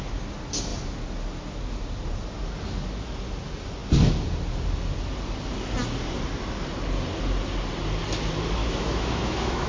berlin wall of sound-bouche-harzerstr. ex-deathstrip. j.dickens 020909
Berlin, Germany